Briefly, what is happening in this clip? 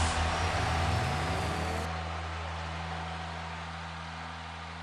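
Truck engine running, heard from inside the cab as a steady low drone.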